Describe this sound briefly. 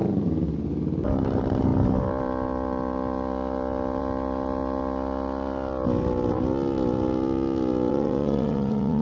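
Sport motorcycle engine running hard around a race track.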